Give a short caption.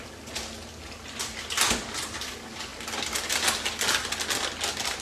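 Aubergine slices frying in hot oil in a pan, crackling and spitting.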